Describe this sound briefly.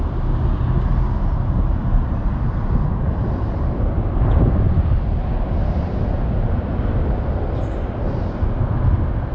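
Steady low rumble of vehicle traffic outdoors.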